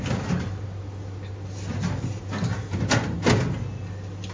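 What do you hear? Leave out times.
Irregular metal knocks and clunks as a steel mini tub panel is pushed and shifted into place in a car's rear wheel well, over a steady low hum.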